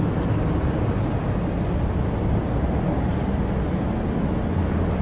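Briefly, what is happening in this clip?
Mercedes-Benz G550's V8 engine running at low revs as the SUV crawls slowly up a steep ramp.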